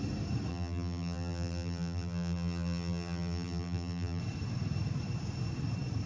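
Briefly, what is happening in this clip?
Steady low engine rumble of distant motor traffic.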